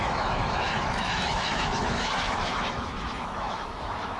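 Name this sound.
RC jet turbine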